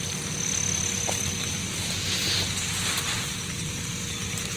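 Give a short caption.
Heavy rain falling through woodland, a steady hiss over low rumbling and rustling as the microphone is jostled against clothing.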